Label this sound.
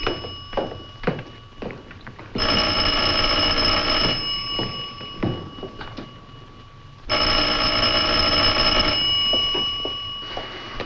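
telephone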